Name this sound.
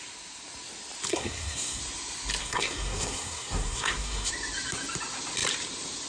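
cooking pot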